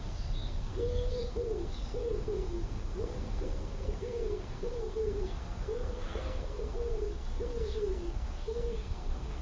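A dove cooing faintly: a run of soft, low coos in short phrases, some falling away at the end, from about half a second in until near the end. Faint chirps of small birds come through as well.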